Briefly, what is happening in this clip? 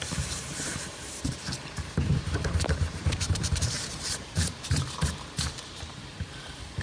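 A hand and an eraser rubbing across a sheet of drawing paper.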